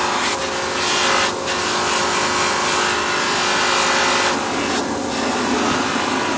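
Small electric power tool running steadily with a motor hum, under a hissing, rubbing noise that grows louder and softer several times as it works.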